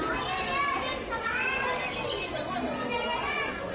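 Children's high-pitched voices calling out and chattering, with other people talking beneath them.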